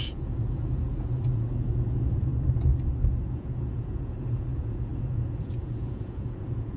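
Steady low rumble of a vehicle driving along a highway, road and engine noise, swelling about two and a half seconds in, with a brief hiss just after the start.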